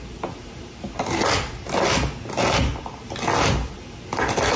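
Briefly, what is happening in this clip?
Chef's knife chopping celery stalks on a cutting board.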